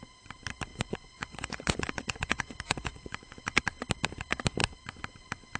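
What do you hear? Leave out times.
Typing on a Trident40 40% mechanical keyboard with Durock JWK Semi Silent linear switches (62 g) and Drop MT3 Operator keycaps.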